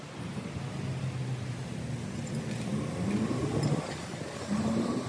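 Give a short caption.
City street traffic: vehicle engines running.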